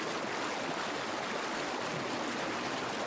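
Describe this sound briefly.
Steady rushing sound of a flowing stream, an even hiss without breaks or changes, used as the sound bed of a subliminal affirmation track.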